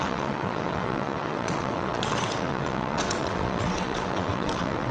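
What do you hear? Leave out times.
Paper and plastic packaging handled by hands: scattered small clicks and crinkles over a steady hiss.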